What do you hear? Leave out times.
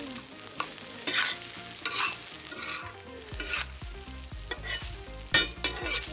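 Minced mutton and liver frying in freshly added butter on a large black iron tawa, sizzling steadily, while a metal spatula scrapes and stirs it across the pan in irregular strokes.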